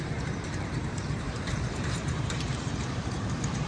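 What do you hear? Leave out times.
Steady city traffic noise from cars driving past on the road.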